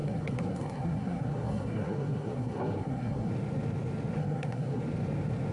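Steady low room hum with three faint, separate clicks spread through it.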